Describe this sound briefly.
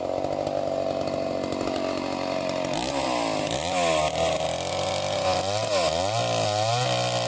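Stihl chainsaw cutting through a large log round at full throttle, held steady with two brief dips.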